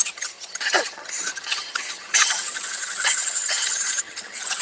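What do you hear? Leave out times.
Irregular metallic clinks and taps of pliers and a hammer on a forged railroad spike knife blade held against the anvil as it is straightened.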